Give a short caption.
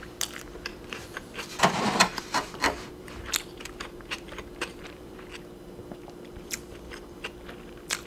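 Close-miked mouth sounds of a person chewing a cheeseburger: many small wet clicks and smacks.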